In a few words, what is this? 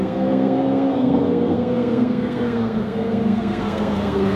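car engine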